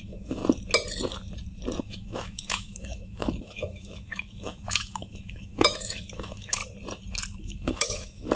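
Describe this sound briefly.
Close-miked crunching and chewing of chanachur makhani, a crisp fried snack mix with onion and chilli, eaten by the spoonful, with many sharp irregular crunches. Now and then a metal spoon scrapes and clinks on a ceramic plate.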